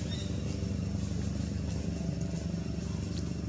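Steady low engine hum at an even pitch, with a few faint high chirps above it.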